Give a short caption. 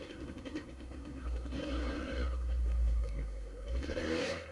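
A vehicle engine running.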